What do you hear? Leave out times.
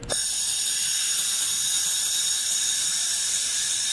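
Handheld 1500 W fiber laser welder (LaserMen LM-2000) welding an internal corner joint in carbon steel.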